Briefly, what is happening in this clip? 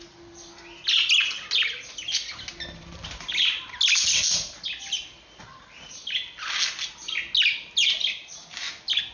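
A flock of budgerigars chattering, with many short, high chirps that come in repeated bursts.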